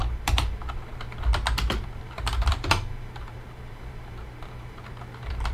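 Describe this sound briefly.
Typing on a computer keyboard: irregular runs of keystroke clicks with short pauses between them, over a faint steady low hum.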